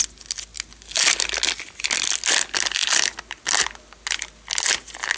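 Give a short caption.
Thin plastic piping bag crinkling and tearing as it is snipped with scissors and peeled off a lump of slime.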